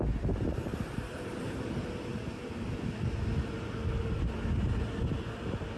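Wind buffeting the microphone over the steady hum of a vehicle, with a faint steady whine through the middle.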